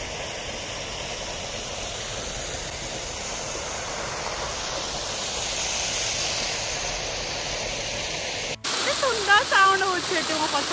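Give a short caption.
Steady rush of falling water, a park fountain's jet splashing down into a pond.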